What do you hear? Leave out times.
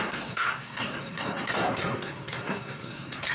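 Blue PVC well casing pipe being worked by hand down into a borehole: irregular knocks and scrapes.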